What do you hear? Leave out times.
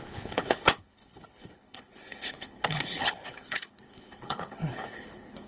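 Handling noises: scattered sharp clicks and rustles.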